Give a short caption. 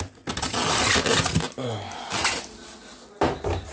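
Handling noise from a plastic portable embroidery machine being gripped and shifted inside its cardboard box: irregular rustling and scraping of cardboard and plastic, with scattered knocks and clunks.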